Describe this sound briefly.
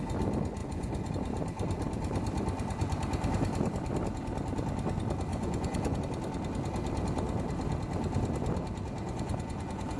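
Long-tail boat's engine running steadily under way, a loud, rapid, even chugging heard from on board.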